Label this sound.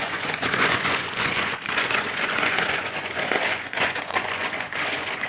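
plastic packet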